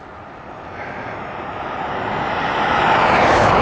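A car driving along an asphalt road and passing close by, its tyre and engine noise rising steadily as it approaches, peaking about three and a half seconds in, then falling away.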